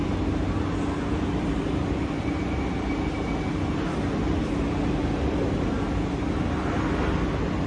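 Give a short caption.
SMRT Kawasaki C151B metro train standing at a platform: a steady hum of onboard equipment with a constant low tone, and no motion sounds.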